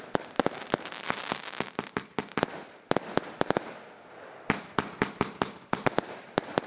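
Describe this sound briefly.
Krudtkongen Partybox 3 consumer fireworks battery firing.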